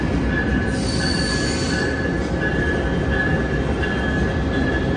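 Bilevel passenger cars of an arriving Amtrak Capitol Corridor train rolling slowly along the platform, with a steady rumble and a high wheel squeal that keeps breaking off and coming back. A second, higher squeal joins briefly about a second in.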